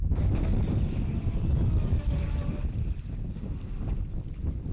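Wind buffeting the microphone, with the faint whine of an electric RC speedboat's motor out on the water, clearest about two seconds in.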